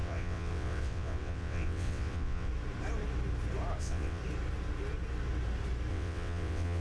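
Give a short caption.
Inside a moving passenger train: the steady low rumble of the car rolling on the rails, with a constant hum and scattered light clicks and rattles.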